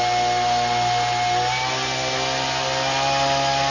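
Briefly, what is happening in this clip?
A 2830-size 750 KV brushless motor spinning a propeller on a thrust test stand, with a steady motor whine.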